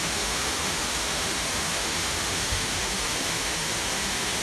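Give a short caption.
Waterfall cascading down stepped rock ledges: a steady, even rush of falling water.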